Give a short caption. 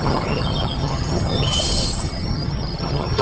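Outdoor marsh ambience: insects chirping high-pitched in a steady, even rhythm over a low background hiss.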